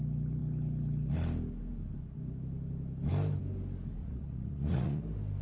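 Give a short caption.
2017 Ford Police Interceptor Utility's V6 engine running loud with its exhaust disconnected ahead of the mufflers, essentially straight-piped. It idles steadily.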